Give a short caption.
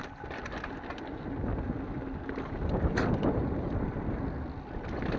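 Mountain bike riding fast down a dirt singletrack: tyres rolling over dirt and rocks with wind rushing on the microphone, and scattered clicks and knocks from the bike rattling over bumps.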